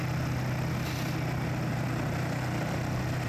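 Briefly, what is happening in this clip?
Vehicle engine running at road speed with steady road noise.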